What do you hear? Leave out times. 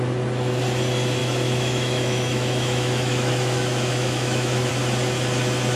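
Steady electric fan-type motor hum: a constant low drone with a faint steady whirr above it, holding level without starting, stopping or changing pitch.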